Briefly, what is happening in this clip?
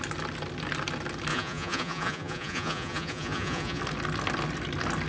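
Vinegar poured in a steady stream from a plastic measuring cup into an empty plastic 2-liter bottle, filling it.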